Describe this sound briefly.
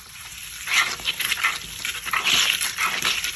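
A plastic spoon stirring wet chopped red onion, cilantro and parsley in lemon juice and olive oil in a large ceramic bowl: uneven scraping and squelching.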